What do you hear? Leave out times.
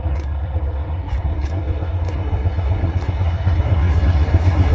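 CTrail diesel passenger train, led by a GE Genesis locomotive, approaching and passing close by at speed.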